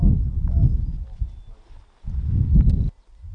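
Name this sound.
wind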